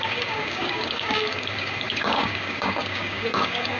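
Tofu blocks frying in hot oil in a metal pan: a steady sizzle with crackling pops. Three sharp knocks in the second half, from the utensil turning the tofu against the pan.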